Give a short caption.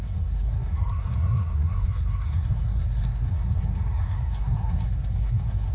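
Drum solo on a rock drum kit, a fast, continuous double bass drum roll that rumbles heavily in an overloaded phone recording, with faint shouts from the crowd over it.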